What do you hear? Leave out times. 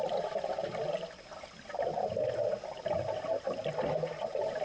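Muffled underwater water noise picked up by a camera submerged in a swimming pool: a fluctuating gurgling rush that surges and dips.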